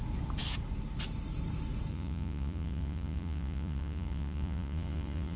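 Two short hisses of air about half a second in, as the valve of an inflatable stand-up paddle board is worked to check its pressure, over a steady low rumble.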